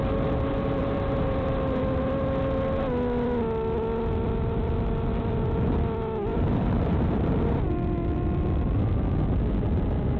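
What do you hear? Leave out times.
Racing quadcopter's Tiger brushless motors and propellers whining in flight, the pitch rising and falling with the throttle over a rushing noise.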